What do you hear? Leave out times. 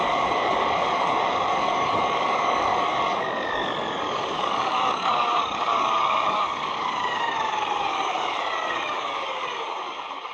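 Brushless electric motor of a ZD Racing Pirates 2 RC truck whining, its pitch rising and falling with the throttle, over a rushing noise from tyres and drivetrain.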